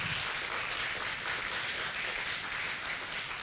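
Audience applauding, many hands clapping together, dying down near the end.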